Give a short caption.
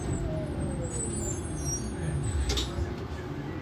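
Marcopolo Attivi Integral electric bus riding, heard from inside the cabin.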